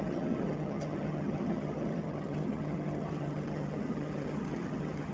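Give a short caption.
Airbus A320 turbofan engine heard from a window seat over the wing.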